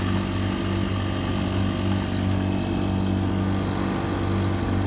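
Small motorboat's engine running steadily under way, an even drone that holds the same pitch throughout, over a hiss of wind and water.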